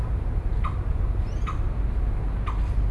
Hot and humid afternoon, Sony PCM D50 + Soundman OKM II